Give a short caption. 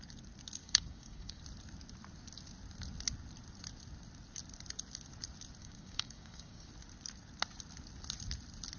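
Bonfire of dry branches burning, with frequent irregular sharp crackles and pops from the burning wood over a steady low rumble.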